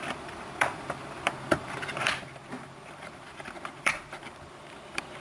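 Laptop RAM module being pushed into its memory slot and pressed down into the retaining clips: a handful of sharp clicks, the loudest about two and four seconds in.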